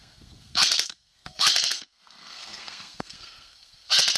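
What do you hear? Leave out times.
Airsoft rifle firing four short full-auto bursts, fired as two pairs.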